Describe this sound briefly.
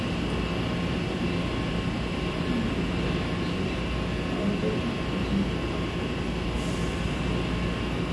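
SEPTA Market–Frankford Line train standing at the platform with its doors open, its onboard equipment running with a steady hum and a thin, steady whine.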